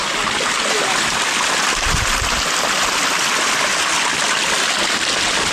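Steady rush of running water from rain-swollen runoff after heavy rain, with a brief low thump about two seconds in.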